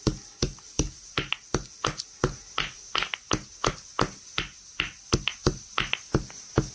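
Cardamom pods being pounded by hand: a steady run of sharp knocks, about four a second.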